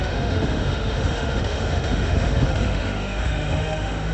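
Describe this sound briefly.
Auto-rickshaw engine running steadily as the rickshaw drives, heard from inside its open cab with road noise.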